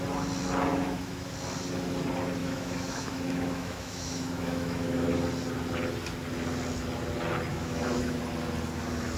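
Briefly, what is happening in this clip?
Steady drone of an engine, a constant hum with several even tones that holds its pitch throughout.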